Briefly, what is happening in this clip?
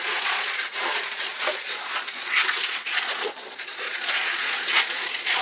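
Inflated latex modelling balloons rubbing and squeaking against each other and against the hands as they are twisted and pulled into shape: a steady run of short, crinkly rubs and squeaks.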